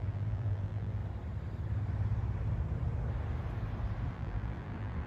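Steady highway traffic noise: a constant low rumble with a fainter hiss above it.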